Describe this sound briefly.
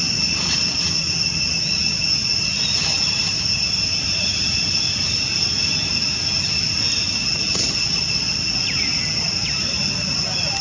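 Insects droning in the trees: a continuous high whine held at a few steady pitches, over a faint low rumble.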